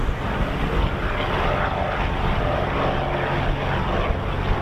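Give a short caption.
Light single-engine propeller plane flying low past.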